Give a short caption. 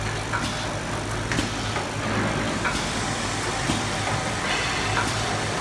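Soap film wrapping machine running: a steady motor hum under a continual clatter of small clicks and knocks from its feeding and wrapping mechanism.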